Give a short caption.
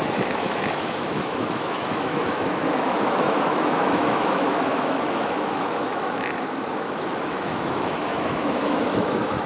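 Road traffic on a city street: cars passing in waves.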